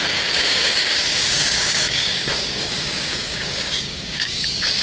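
A Ralston Quick Test fitting self-venting as it is unscrewed under about 2000 PSI: trapped pressure escapes in a hiss that starts abruptly, tapers off over several seconds and sputters in a few short spurts near the end. This is the safe self-vent rather than the fitting blowing off.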